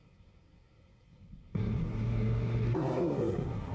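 Supercharged V8 engine of a Vauxhall VXR8 GTS on track: a faint low rumble at first, then suddenly loud from under two seconds in as the car runs close by, its engine note shifting about three seconds in.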